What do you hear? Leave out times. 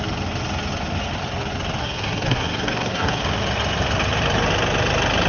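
John Deere 5405 tractor's three-cylinder PowerTech diesel running steadily while pulling a cultivator through wet soil, getting steadily louder as it comes close.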